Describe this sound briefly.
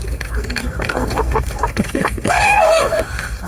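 Chickens clucking.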